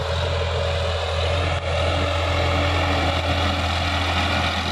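Sonalika tractor's diesel engine running steadily as it pulls a rotary tiller across tilled soil, growing slightly louder as it comes closer.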